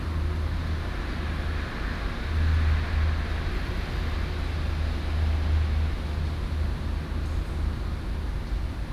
中央公園, Hsinchu City - Early in the park
early morning, in the park, traffic sound, Birds, Binaural recordings, Sony PCM D100+ Soundman OKM II